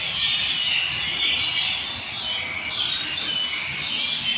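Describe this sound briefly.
A dense chorus of many birds chirping and calling in the tree canopy, a steady mass of overlapping high chirps.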